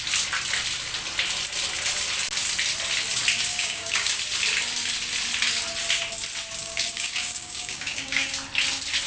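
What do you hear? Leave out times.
Tap water gushing from a hose through a washing machine's water inlet solenoid valve and splashing out of the valve body as the valve is flushed.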